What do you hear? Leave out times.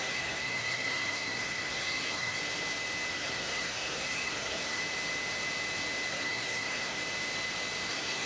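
Jet engine of a jet-powered Kenworth drag truck running in place: a loud, steady rush with a high whine.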